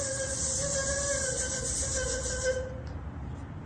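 A person humming one long, faint note that slowly sinks and fades out a little under three seconds in, then quiet room tone.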